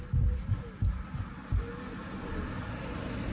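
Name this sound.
thuds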